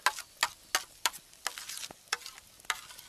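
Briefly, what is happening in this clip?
Tomato paste frying in butter in a pan over a campfire, sizzling steadily as it is stirred.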